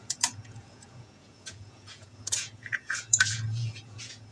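Eggshell clicking and crackling as a hen's egg is cracked and pulled apart by hand over a glass bowl: a couple of sharp clicks near the start, then a cluster of crackles and taps about two and a half seconds in.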